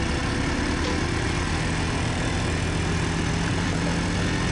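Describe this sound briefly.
Brixton Cromwell 125's single-cylinder four-stroke engine running on the move, with wind and road noise.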